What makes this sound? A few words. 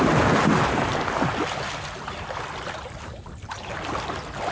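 water splashing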